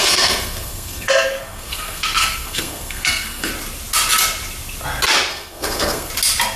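Steel snap rings and clutch pressure plates from a Chrysler 604 transmission's low/reverse clutch clinking and clicking against each other as they are handled. The clicks come about once a second, irregularly, and a few ring briefly.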